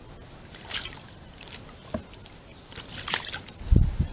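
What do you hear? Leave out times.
Harris's hawk bathing in a shallow plastic water basin: water splashing and sloshing in scattered short bouts as it flaps and dips.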